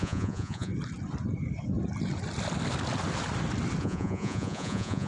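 Wind buffeting the microphone: a loud, unsteady rumble with hiss above it.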